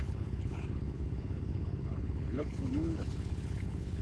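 A small engine running steadily at one even speed, a low drone. A voice says a short word about two and a half seconds in.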